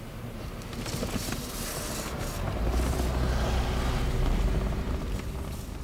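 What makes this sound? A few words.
car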